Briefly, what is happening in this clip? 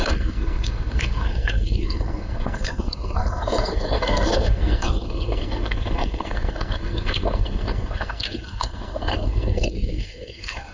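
Close-up chewing and biting of beef meatballs and noodles, with crunches and many short sharp clicks scattered throughout.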